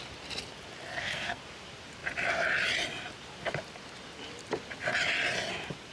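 Kitchen knife cutting tuna steaks on a cutting board: about five sharp knocks as the blade strikes the board, and three short rasping stretches as it slices through the fish's skin.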